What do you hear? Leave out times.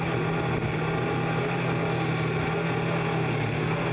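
Motorboat engine running steadily at speed, with the rush of wake water and wind, heard from aboard the towing boat.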